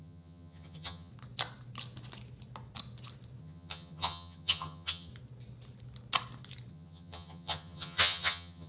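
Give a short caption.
Fingers pressing, squeezing and stretching a blue slime, making sticky clicks and small air-bubble pops.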